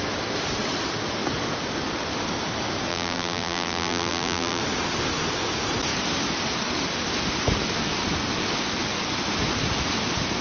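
Himalayan mountain stream rushing steadily, with a single faint click about seven and a half seconds in.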